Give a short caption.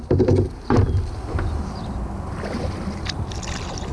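Small boat on a pond being worked from: irregular low knocks and sloshing from the hull and the handling of gear.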